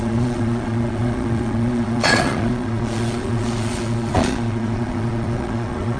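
Two sharp knocks of a butcher's knife chopping beef on a wooden block, about two seconds apart, the first the louder, over a steady hum.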